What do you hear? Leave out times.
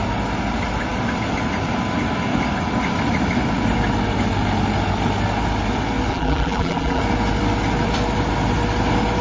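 Mahindra combine harvester running while cutting ripe rice.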